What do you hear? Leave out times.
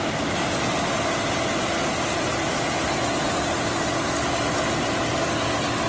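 Older New Holland combine harvester running at work.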